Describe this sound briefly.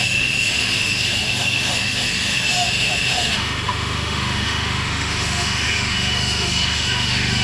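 Honda portable generator started and running steadily.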